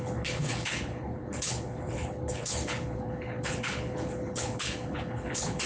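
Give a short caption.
Puppies' claws clicking and scrabbling on a hardwood floor as two pups wrestle.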